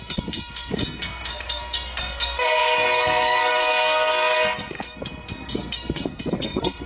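Loram rail grinder working along the track: steady grinding noise with a fast, even pulse over the low hum of its engines. About two and a half seconds in, a horn chord sounds once for about two seconds.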